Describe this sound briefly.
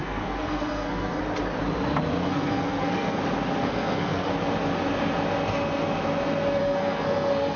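Samsung 350-size long-reach excavator's diesel engine and hydraulics running, heard from inside the cab, with a steady whining tone.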